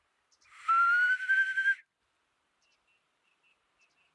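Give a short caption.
Sheepdog handler's whistled herding commands.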